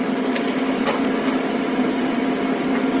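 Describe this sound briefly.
Steady mechanical hum of a running motor, unchanging throughout.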